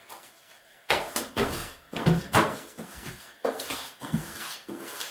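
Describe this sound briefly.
Rubber floor squeegee dragged in repeated short strokes across wet ceramic floor tiles, pushing water off the floor: a string of scraping swishes.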